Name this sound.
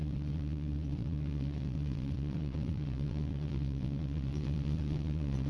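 engine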